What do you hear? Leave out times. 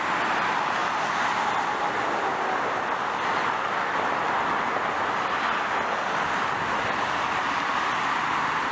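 Dense expressway traffic: a steady, even noise of many cars and trucks passing on a multi-lane highway, tyres and engines blending together.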